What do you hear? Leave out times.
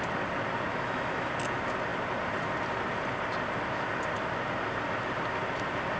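A steady, loud engine-like rumble and hiss, as from a vehicle running nearby.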